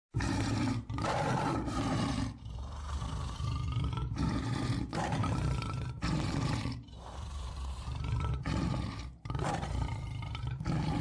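Big cat roaring over and over, a run of loud roars one after another that starts and cuts off abruptly, like an edited-in sound track.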